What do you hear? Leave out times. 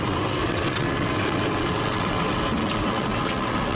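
Measuring wheel rolled along a concrete pool deck.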